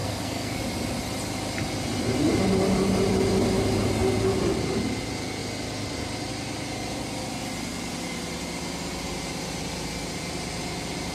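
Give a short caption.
CNC router running its program, the gantry and head traversing the table: steady motor tones that change pitch with each move, over a constant hum.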